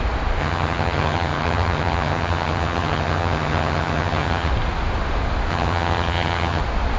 中山區大佳里, Taipei City - Insects
Bushes near the airport at night, Insects
Binaural recordings, Please turn up the volume a little
Zoom H4n+ Soundman OKM II